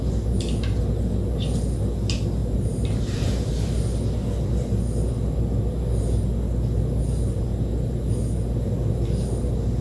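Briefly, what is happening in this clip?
Light taps and small clicks from hands handling a phone on a desk stand, over a steady low room hum.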